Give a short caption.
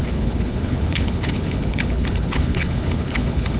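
Flat-blade screwdriver turning a small machine screw into a DB9 connector's metal backshell: faint, irregular metal ticks and light scrapes as the screw is driven in.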